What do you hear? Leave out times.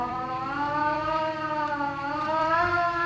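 A siren-like wail.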